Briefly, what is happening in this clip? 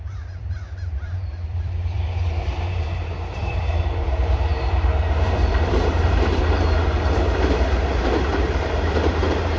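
Long Island Rail Road diesel train with double-deck coaches passing over a bridge.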